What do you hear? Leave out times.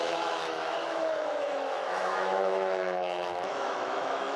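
Several race car engines passing at speed one after another, engine pitch rising and falling as each car goes by and shifts, with overlapping engines.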